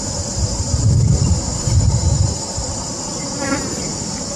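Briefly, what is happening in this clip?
Steady high-pitched insect chorus, a shrill buzz that does not let up, with a few faint ticks.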